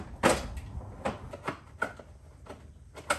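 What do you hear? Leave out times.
Scattered clicks and knocks of hard car parts being handled during a cold-air intake install at the front of a BMW M5.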